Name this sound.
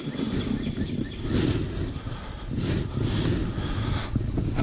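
wind noise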